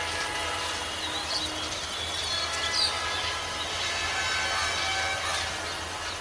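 Diesel-electric locomotive of a Bangladesh Railway 2900 class running with a steady low rumble, with held tones higher up and a few short high chirps over it.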